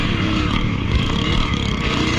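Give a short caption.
Yamaha DT125's two-stroke single-cylinder engine, running with an open carburettor, idling with a few quick throttle blips that rise and fall in pitch.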